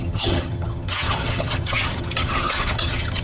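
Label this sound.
potato chips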